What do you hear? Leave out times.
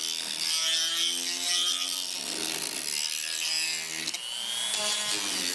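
Power tool spinning a sanding drum against wood, a gritty rasping over the motor's hum; the motor's pitch sags and recovers again and again as the drum is pressed in and eased off.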